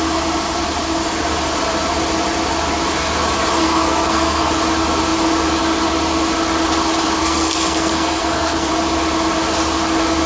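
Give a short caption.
Portable ventilation blower running with a steady hum.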